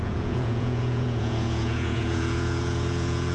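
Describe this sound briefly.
Onboard sound of the Mercedes-AMG CLA45 race car's 2.0-litre turbocharged four-cylinder engine under racing load, its pitch repeatedly climbing and dropping as the car accelerates, shifts and brakes. Several short, sharp noises cut through the engine note.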